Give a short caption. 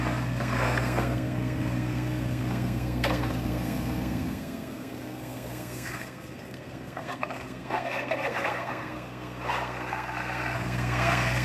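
Kubota mini excavator's diesel engine running steadily while a rotating-drum riddling bucket tumbles wood chips.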